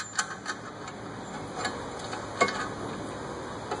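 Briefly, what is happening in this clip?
Light metallic clicks and clinks of a car's rear brake caliper being handled and fitted over the brake pads and rotor.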